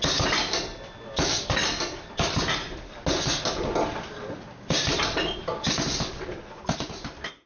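Punches landing on a heavy bag: about a dozen sharp hits, many in quick pairs of two, each with a short rattle after it. The sound cuts off suddenly shortly before the end.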